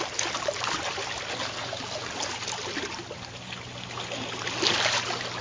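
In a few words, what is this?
sea waves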